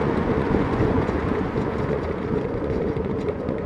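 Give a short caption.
Noise of a bicycle ride along a town road: a steady hum with rushing air on the microphone, and car traffic passing alongside, louder at moments.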